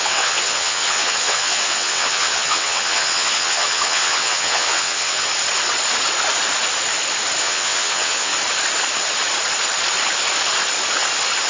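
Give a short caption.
Steady running water of a small trout stream, with a constant high-pitched whine over it.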